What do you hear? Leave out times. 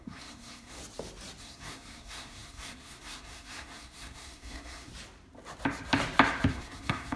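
A hand scrub brush scrubbing a wet, weathered macrocarpa board in quick back-and-forth strokes, working in wood cleaner.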